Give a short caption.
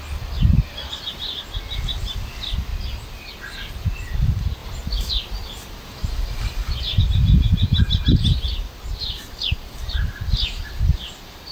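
Small birds chirping, with many short high calls and a few quick trills, over gusty wind buffeting the microphone.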